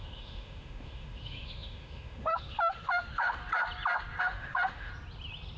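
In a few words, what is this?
turkey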